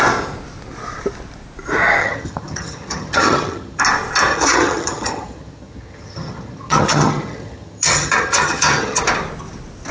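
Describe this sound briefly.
Steel ring-handled pins being worked in and out of the brackets on a steel cart's tailgate: a run of metallic clinks and rattles.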